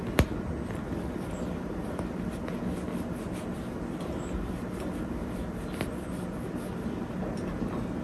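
Soft scratching and rustling of a kitten clawing and biting a plush toy, with one sharp click about half a second in and a few fainter clicks later, over a low steady room hum.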